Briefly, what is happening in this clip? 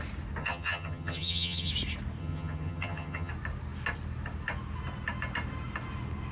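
Scattered light clicks and taps over a steady low hum.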